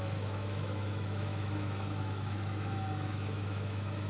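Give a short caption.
Siemens Siwamat IQ front-loading washing machine running: a steady low hum, with faint whines slowly falling in pitch as the drum winds down.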